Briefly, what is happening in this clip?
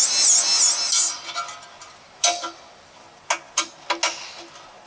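Disc sander grinding the edge of a stainless steel ring.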